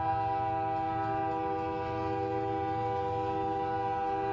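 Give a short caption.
Nathan K5HL five-chime air horn on a CSX freight locomotive sounding the grade-crossing signal.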